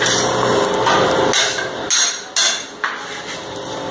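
Kitchen knife chopping on a wooden cutting board: a few sharp knocks, three of them louder and about half a second apart in the middle.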